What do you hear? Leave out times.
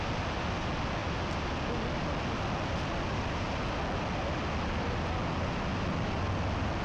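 Dam spillway discharging: a torrent of water plunging and churning into the river below, heard as a loud, steady rush.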